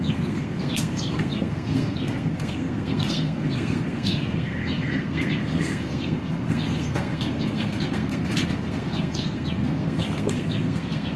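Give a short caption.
Birds chirping, many short quick calls one after another, over a steady low background hum.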